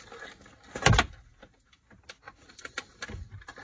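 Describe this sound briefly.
Irregular clicks, knocks and rattles of hands handling a plastic aftermarket Android touchscreen head unit and its wiring-harness plugs at a car dashboard.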